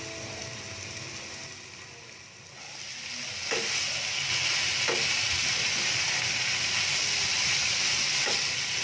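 Chopped cabbage and meat sizzling in a frying pan, quieter at first under a glass lid, then louder once uncovered and stirred with a wooden spatula, which knocks against the pan three times.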